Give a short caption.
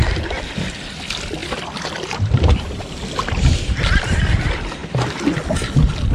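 Gusty wind buffeting the microphone on a small open fishing boat, an uneven low rumble. Scattered clicks and knocks come from fishing gear being handled on deck.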